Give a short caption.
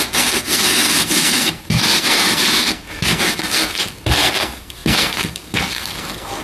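Shoes stepping and scuffing on coffee grounds spread over a wooden board padded with a blanket, a gritty crunch that stands in for footsteps on a dirty floor.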